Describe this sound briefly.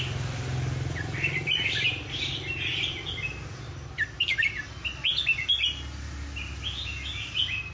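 White (leucistic) red-whiskered bulbul singing in its cage.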